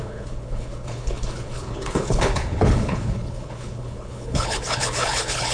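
A utensil stirring sugar into thick tomato sauce in a saucepan, scraping and rubbing against the pot in irregular strokes.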